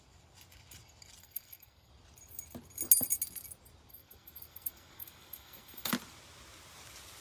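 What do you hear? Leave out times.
Small metal objects jingling in short bursts.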